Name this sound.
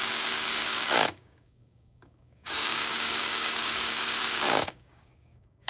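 electric ratchet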